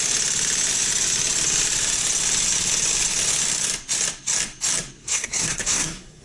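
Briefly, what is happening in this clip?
Impact wrench on a long socket extension, working on the lower bolt of a rear strut.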